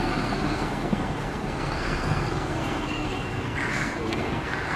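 Steady low rumble of road-vehicle engines and traffic noise, with a few short gliding high sounds about four seconds in.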